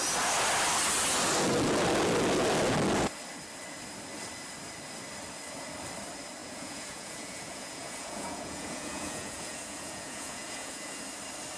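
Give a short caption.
F/A-18 jet engines on a carrier flight deck.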